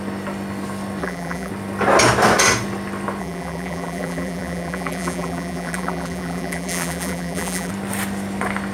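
Kitchen background with a steady low hum, broken about two and a half seconds in by a short clatter of two or three sharp knocks, like a kitchen drawer or cupboard being worked.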